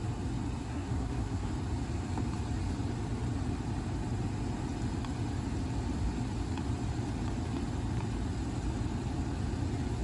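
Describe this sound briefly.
Air handler blower motor running with a steady low drone, switched on by jumping the thermostat R and G wires, which shows 24 volts on R and a good blower motor.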